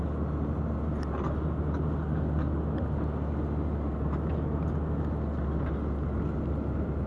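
Steady low rumble of an excavator's diesel engine running, with a few faint clicks from handling.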